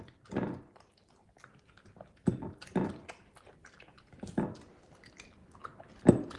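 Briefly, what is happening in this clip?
Miniature dachshund eating chunks of raw beef from its bowl.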